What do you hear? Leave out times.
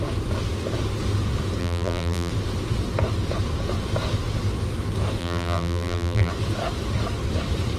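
Rice sautéing in a nonstick frying pan: a steady sizzle with a wooden spoon stirring and scraping the grains around the pan, making many small irregular clicks.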